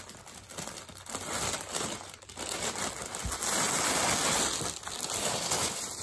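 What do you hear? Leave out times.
Thin clear plastic bag crinkling and rustling as it is pulled open and crumpled by hand to get a sweatshirt out.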